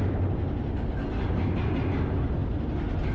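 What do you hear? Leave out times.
Excavators demolishing a concrete overpass: a steady, loud heavy-machinery rumble with irregular crunching and clattering as concrete is broken up.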